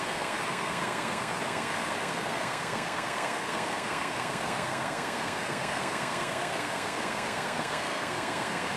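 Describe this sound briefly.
Mountain stream running steadily: an even, unbroken wash of water.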